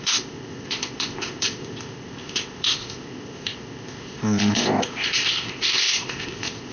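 Scattered sharp metal clicks and scrapes of a Zastava M57A pistol being put back together by hand, its trigger mechanism being worked back into the steel frame. The clicks come thicker a little past halfway.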